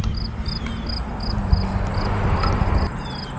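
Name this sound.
cricket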